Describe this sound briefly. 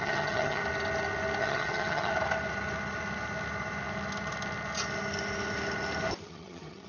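Benchtop drill press motor running steadily with a whine, swelling a little now and then as the bit cuts, drilling holes in the cleaver's steel tang.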